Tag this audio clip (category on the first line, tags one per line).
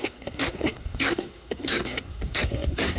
Sound effects > Human sounds and actions
Phone-recording
crunchy
crunch
foley
footsteps